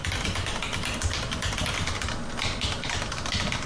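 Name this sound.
keyboard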